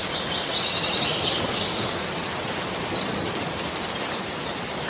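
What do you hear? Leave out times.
Steady rain hiss with songbirds singing over it.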